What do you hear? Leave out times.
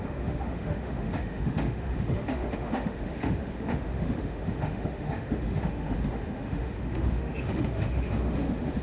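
Passenger coach of a diesel-hauled express running at speed: a steady rumble with the clickety-clack of wheels over rail joints and points.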